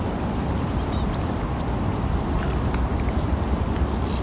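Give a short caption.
A buzzing insect flying close by.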